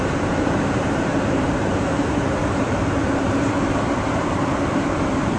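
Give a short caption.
Building ventilation running steadily: an even rushing noise with a low, constant hum.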